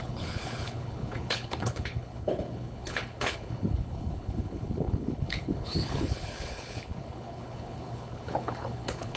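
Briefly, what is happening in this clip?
Cordless drill-driver whirring in two short runs, backing screws out of a brush-cutter engine, with clicks and knocks of the tool and metal parts being handled in between.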